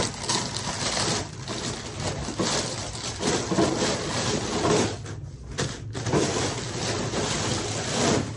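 Crinkling and rustling of plastic packaging and cloth as a new dress shirt is pulled out of its wrapping and handled, with a short lull in the middle.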